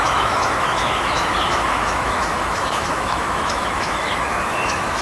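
Outdoor ambience: a steady hiss with a regular run of short, high ticks a few times a second and a few faint bird chirps. A single sharper click comes about two and a half seconds in.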